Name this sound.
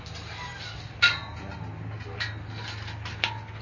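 band saw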